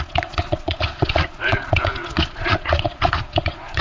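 Fast, uneven clacking and knocking percussion, with a short vocal sound about halfway through.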